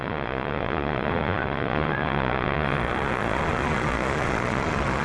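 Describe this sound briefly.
Water overflowing a dam and gushing down its stone steps in a loud, steady rush.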